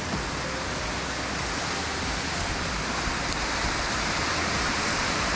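Waterfall pouring down, a steady rush of falling water with no let-up.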